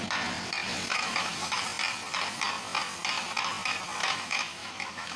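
Metal ladle scraping and clacking against a frying pan as a thick spiced chicken masala is stirred, about three strokes a second, stopping shortly before the end. A steady low hum runs underneath.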